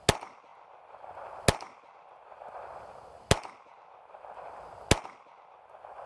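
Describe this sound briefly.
Walther CCP pistol fired in slow, steady single shots.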